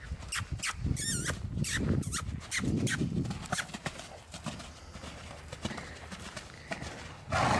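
Horse's hooves thudding and clopping irregularly on arena sand as a loose chestnut horse trots and canters. A short rush of noise near the end is the loudest sound.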